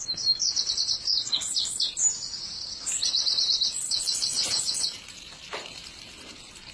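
A small songbird singing in two bursts of rapid, high chirping trills, each about two seconds long, with a short pause between them.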